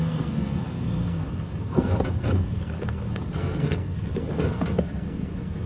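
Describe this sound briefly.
Jeep Cherokee XJ engine revving in repeated throttle bursts while climbing a muddy hill, each rev rising and falling in pitch.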